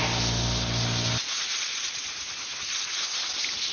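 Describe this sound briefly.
Clogged sandpaper on an electric palm sander's square pad being cleaned.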